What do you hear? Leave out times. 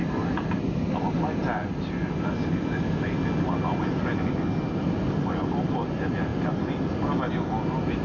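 Steady roar of engine and airflow noise inside a jet airliner's cabin during the climb after takeoff, with passenger voices murmuring faintly in the background.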